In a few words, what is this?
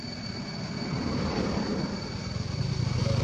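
motor vehicle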